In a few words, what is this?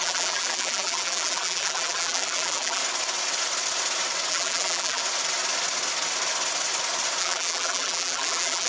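lathe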